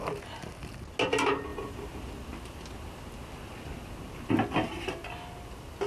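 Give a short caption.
A metal utensil knocking and scraping against a cooking pot in scattered strokes.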